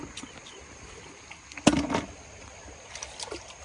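Shallow stream water sloshing and splashing lightly as hands move through it and pick snails out, with a few small clicks and one sharp knock or splash about two seconds in.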